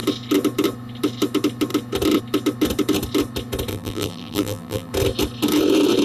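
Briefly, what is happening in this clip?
Hard disk drive inside a Dell Dimension 4700 desktop computer clicking and chattering rapidly and irregularly as its heads seek during disk activity, over a steady low hum from the running machine.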